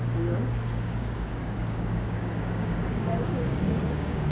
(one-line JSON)
{"title": "Festspielhügel, Bayreuth, Germania - “Hommage a RW and JC in the time of COVID19: soundscape”", "date": "2020-07-20 14:25:00", "description": "“Hommage to RW and JC in the time of COVID19: soundscape”\nOn Saturday, July 25th, the 2020 Bayreuth Festival with the singing masters of Nuremberg was supposed to open.\nBecause of the Corona virus epidemic the festival will not take place.\nOn Monday, July 20 I passed in front of the Festpielhaus in the early afternoon and I made a 4 channel surround recording of 4'33\" of sounds by placing the recorder on the central step of the main entrance door, obviously closed.\nIn non-pandemic conditions, it would still not have been the full fervency of the festival, but certainly, the situation would have been less quiet and, I suppose, you could have heard the sounds of the final days of rehearsal and preparations filtered out of the Festspielhause.\nStart at 2:25 p.m. end at 2:30 p.m. duration of recording 4’33”", "latitude": "49.96", "longitude": "11.58", "altitude": "369", "timezone": "Europe/Berlin"}